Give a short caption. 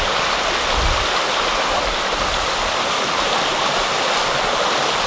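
Steady, even rushing noise like running water.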